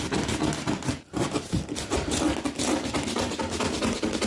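Utility knife cutting through a cardboard box covered in wrapping paper, in a quick, uneven series of scraping strokes.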